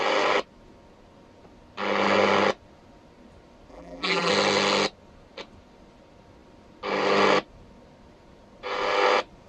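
XHDATA D-109WB portable radio's speaker on medium wave giving short bursts of noisy reception, each about a second long and coming roughly every two seconds, cut to near silence in between as the tuning knob steps through the band.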